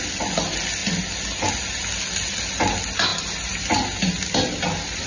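Onions and tomatoes sizzling in a large karahi while a long metal ladle stirs them, with several sharp clinks and scrapes of the ladle against the pan.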